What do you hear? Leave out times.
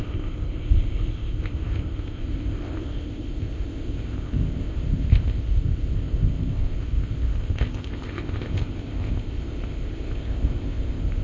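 Mountain bike riding over a rough, rocky trail. Wind buffets the microphone, and the bike and tyres rattle and knock over the rocks.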